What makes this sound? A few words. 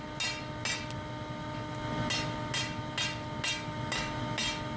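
forging hammer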